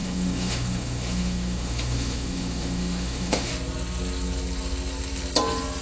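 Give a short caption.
Spice paste sizzling in hot oil in a steel wok while a metal spatula stirs it, scraping and clinking against the pan now and then.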